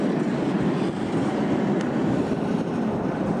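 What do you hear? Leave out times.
Twin-engine jet airliner on its landing rollout on a wet runway: a steady low rumble from its engines.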